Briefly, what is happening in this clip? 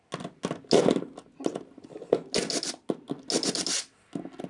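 Cordless drill-driver backing out the screws of a reciprocating saw's bearing housing cap in several short bursts, with metal scraping as the screws turn.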